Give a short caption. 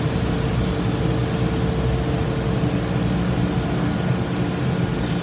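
Steady machinery drone of a ship's engine room, a low hum holding several pitches, with the hiss of a gas brazing torch as a leak in an air-conditioning compressor is silver-brazed. A few faint ticks.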